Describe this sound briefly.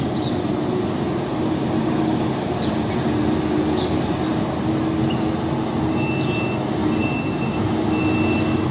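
Heavy road-construction machinery running steadily, with a reversing alarm beeping in several runs of evenly spaced high beeps.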